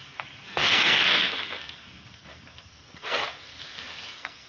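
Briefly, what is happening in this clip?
Long-pole harvesting sickle cutting at the base of an oil palm frond, with the fronds rustling: short rasping bursts.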